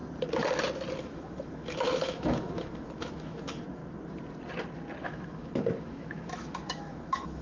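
Ice cubes clattering into tall plastic cups from a metal ice scoop, in two dense bursts about a second and a half apart, followed by scattered single clicks and knocks of ice and cups.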